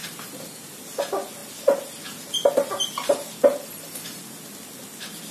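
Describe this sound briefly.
Whiteboard marker squeaking across a whiteboard as words are written, in two runs of short strokes with a pause between them.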